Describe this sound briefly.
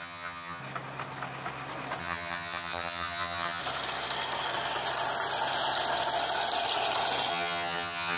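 Battery-powered Thomas the Tank Engine garden-scale model train pulling its two coaches, its motor running and its wheels clicking regularly over the rail joints.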